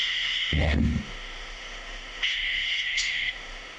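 Internet-call line breaking up: a thin hiss cuts in and out abruptly twice, with a short muffled low burst about three-quarters of a second in, the sign of a failing connection.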